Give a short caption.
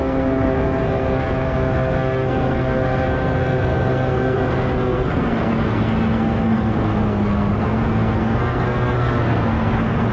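Two-stroke stock outboard racing engine on a BSH hydroplane running hard at race speed, heard on board.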